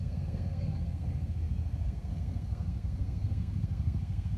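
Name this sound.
UTV engine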